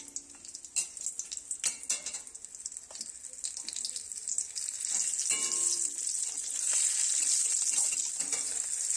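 Green chillies, curry leaves and whole spices sizzling in hot mustard oil in a metal kadai, stirred with a metal spatula that scrapes and clicks against the pan. The sizzle builds and becomes louder and steady in the second half.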